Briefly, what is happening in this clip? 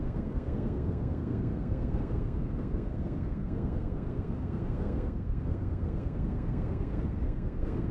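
Strong wind blowing across the microphone: a steady, low rushing noise that churns without a break.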